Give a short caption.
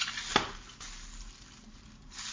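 Plastic bubble wrap crinkling and rustling as it is pulled open and unwrapped from a small box, in uneven bursts with a couple of sharp clicks.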